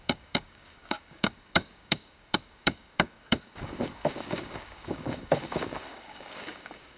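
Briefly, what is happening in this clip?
Hand-work sounds while assembling a wood-and-leather bellows.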